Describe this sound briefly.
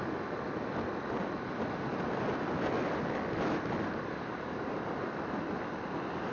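Wind rushing over the microphone of a motorcycle riding at about 60 km/h. It is a steady rush with engine and road noise mixed in underneath.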